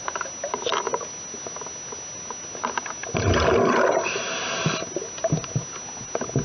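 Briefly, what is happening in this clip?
Underwater sound of a diver's scuba regulator.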